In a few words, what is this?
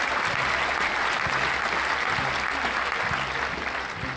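applause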